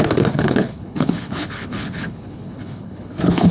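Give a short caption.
Hands handling an action figure's cardboard window box with its clear plastic front: a couple of short knocks.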